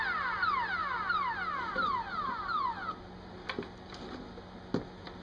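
Siren-like alarm: rapid high sweeps, each falling in pitch, repeating several times a second, which fade out about three seconds in; a few faint knocks follow.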